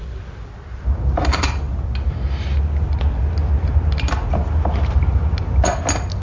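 Scattered small clicks, knocks and clinks of crockery being handled, over a low hum that grows louder about a second in.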